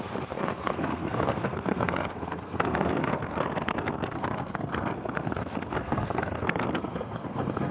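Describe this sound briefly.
Wind buffeting the microphone of a phone held out on a moving vehicle, a loud steady rush with road and engine noise underneath.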